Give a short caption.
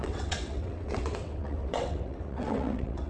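A Tefal pressure cooker being handled: several short metal clinks and knocks from the pot and its parts.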